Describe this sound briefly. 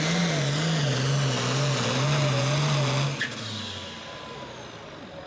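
A pulling vehicle's engine runs at high revs under heavy load through a sled pull.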